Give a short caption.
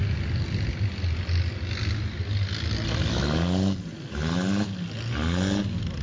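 A boat's engine running steadily under way, with water rushing past the hull.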